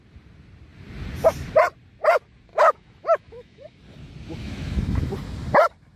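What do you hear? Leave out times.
Belgian Malinois barking hard and repeatedly.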